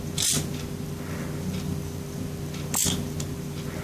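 A small 3D-printed biped robot moving on its blue micro servos: two short bursts of movement noise, about two and a half seconds apart.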